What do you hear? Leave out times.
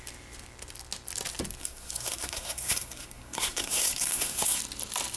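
Factory-sealed packaging of a VHS box set being torn open by hand, crinkling and crackling.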